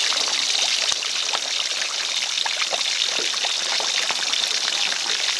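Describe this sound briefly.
Pork leg deep-frying in hot oil in a wok: a dense, steady sizzle and crackle.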